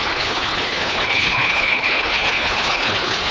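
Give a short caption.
Steady rain falling during a thunderstorm, an even hiss.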